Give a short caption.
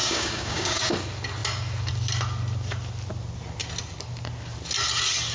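Oil dipstick on an LS3 V8 being pulled and pushed back into its tube.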